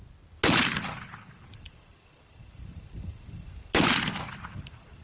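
Two shots from an 1858 Remington Navy .36-calibre black-powder revolver, about three seconds apart. Each is a sharp crack followed by an echo that fades over about a second, with a faint click about a second after each shot.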